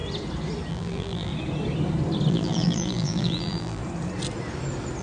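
Outdoor ambience: a steady low background rumble, with birds chirping briefly through the middle.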